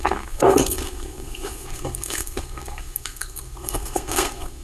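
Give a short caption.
A person biting and chewing a crunchy snack close to the microphone, an irregular run of crunches, over a steady low hum.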